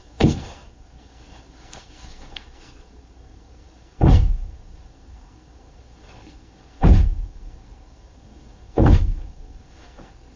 Various impacts of shoulder and back against a wall
Recorded with Zoom H4N pro internal stereo microphones.